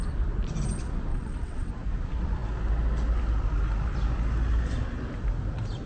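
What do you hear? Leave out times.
Street traffic noise.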